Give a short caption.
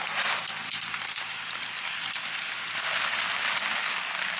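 Steady rain falling, with many single drops ticking sharply close by.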